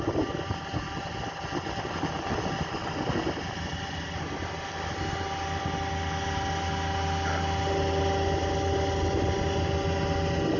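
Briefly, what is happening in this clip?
A GMC C8500 digger truck's engine running steadily, with a pitched whine from the Terex Commander digger derrick's hydraulics as the boom and auger are moved.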